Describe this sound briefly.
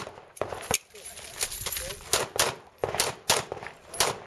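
Semi-automatic pistol fired rapidly in quick pairs and longer strings of shots, dozens in all, with brief lulls between strings.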